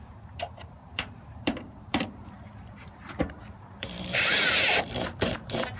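Power drill driving a screw through metal gutter-guard mesh, running in one short burst of under a second about two-thirds of the way in. Several sharp clicks come before it and a few after.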